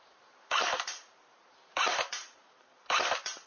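King Arms FN FAL airsoft electric gun (AEG) fired single shots, four sharp snaps about a second apart, as it is shot through a chronograph to measure its muzzle velocity.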